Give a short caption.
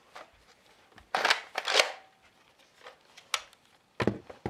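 Toy Nerf blaster with an orange revolving cylinder being handled, primed and fired: plastic clicks, clacks and short bursts.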